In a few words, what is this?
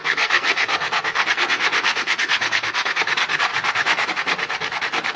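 stone sanding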